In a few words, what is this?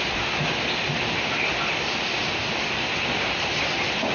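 noise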